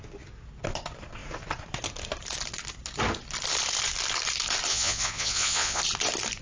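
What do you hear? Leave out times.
Cards and plastic being handled, with scattered light clicks and taps.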